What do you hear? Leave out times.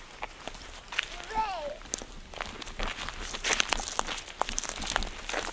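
Footsteps of two people walking through dry grass and crop stubble: many short crisp crunches.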